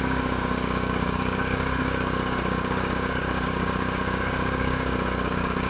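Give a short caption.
New Predator 79cc single-cylinder overhead-valve four-stroke engine running steadily with no load, warming up just after a fresh start.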